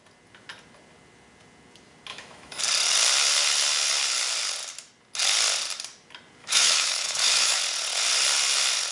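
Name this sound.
ratchet wrench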